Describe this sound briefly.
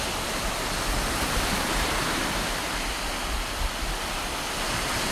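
Small surf breaking and washing up on a sand beach: a steady wash that swells and eases.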